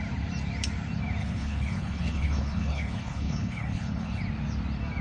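Small birds chirping over and over, short falling calls a few times a second, over a steady low rumble of outdoor background noise, with one sharp click about a second in.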